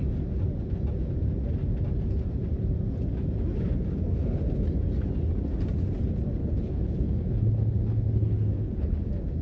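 Cabin noise inside an Airbus A330-200 airliner during its landing: a steady low rumble, with a faint steady hum over it and a brief deeper hum about seven and a half seconds in.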